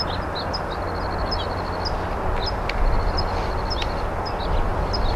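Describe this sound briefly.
Open grassland ambience.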